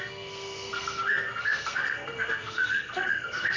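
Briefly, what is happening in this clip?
Cockatiels chattering.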